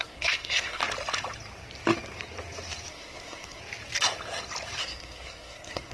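A hoe chopping and scraping into wet mud and shallow water: several short, separate splashes and squelches.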